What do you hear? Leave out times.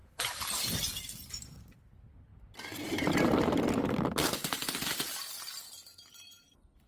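Glass bottles shattering in a series of about six loud crashes, each trailing off into the rattle and tinkle of falling shards, with faint high ringing from the glass after some of them.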